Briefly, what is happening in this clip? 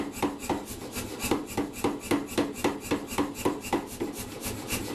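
Power hammer running steadily, its dies striking a hot steel bar in a rapid, even run of blows as a tong rein is drawn out.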